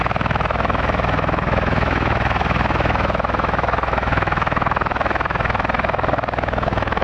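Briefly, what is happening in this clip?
Marine MV-22 Osprey tiltrotor running steadily: a low, even drone from the big proprotors under a broad rushing noise from its twin turboshaft engines.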